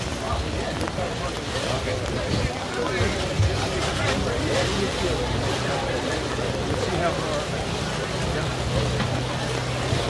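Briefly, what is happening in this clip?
Indistinct chatter of several people talking over a low steady hum and a rumble of wind on the microphone.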